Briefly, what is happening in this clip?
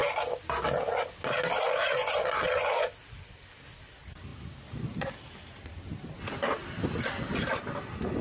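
Metal spoon scraping and clinking against an aluminium cooking pot while butter, garlic and spices are stirred. It comes in scattered strokes.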